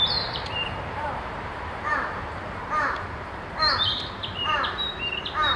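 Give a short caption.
Narcissus flycatcher singing high, clear whistled phrases that step up and down in pitch.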